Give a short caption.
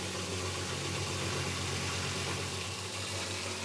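Philips SL 202 front-loading washing machine draining between rinses.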